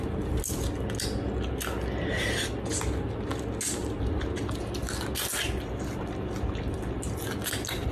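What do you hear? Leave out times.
A person chewing food right at the phone's microphone: irregular mouth clicks over a steady low hum.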